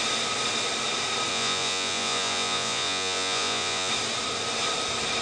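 Jet engine running: a steady rushing hiss with a steady high whine over it, unchanging.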